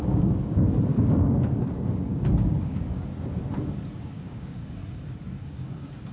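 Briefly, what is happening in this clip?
Thunder rolling in long low rumbles.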